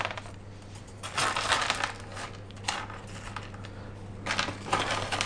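Pumice stones clattering and crunching against a plastic net pot and a plastic tray as they are pressed in and gathered up by hand, in three separate bursts.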